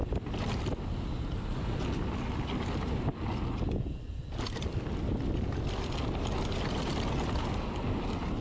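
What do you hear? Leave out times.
Mountain bike descending a dry, loose gravel trail at speed: steady wind rush on the action camera's microphone mixed with tyre noise and rattling, with a few brief dips.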